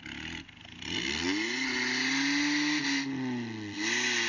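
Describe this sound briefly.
Fiat Panda's engine revving up and down again and again as it pushes a round hay bale through a stubble field.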